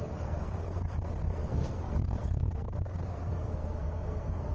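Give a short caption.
Scania K410 coach's six-cylinder diesel engine and road noise heard from inside the cabin, a steady low drone while cruising.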